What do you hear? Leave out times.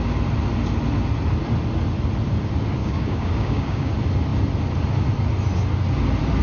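Inter-city bus under way, heard from the passenger cabin: a steady deep road rumble with the engine tone slowly rising and falling as the bus speeds up and slows.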